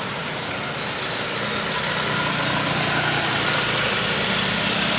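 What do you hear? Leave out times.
Street traffic passing close by, with a steady low engine hum underneath.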